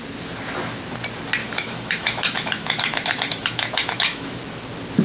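Metal pull-handle hardware clicking and clinking as it is handled: a quick run of sharp clicks for about three seconds, then a soft thump near the end.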